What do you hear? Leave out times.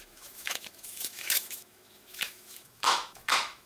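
A run of leatherworking handling noises: knocks, scrapes, crinkles and cuts as leather and tools are worked by hand.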